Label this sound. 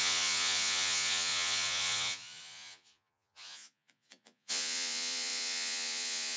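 impact wrench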